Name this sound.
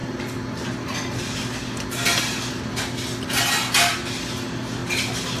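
cutlery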